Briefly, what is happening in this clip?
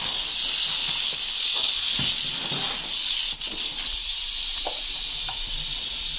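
Rattlesnake rattling.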